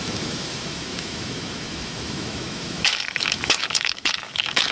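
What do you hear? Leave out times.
A steady hiss of wind.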